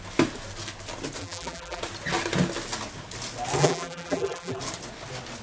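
Corrugated plastic Kirby fill tube being twisted onto the vacuum's boot inside the cloth outer bag: intermittent faint rubbing and creaking of plastic and fabric, with a click about half a second in.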